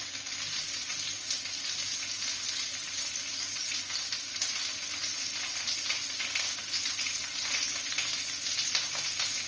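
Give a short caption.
Sausages frying in a pan on a gas stove: a steady sizzle full of small, constant crackles and spits. A faint low hum runs beneath it.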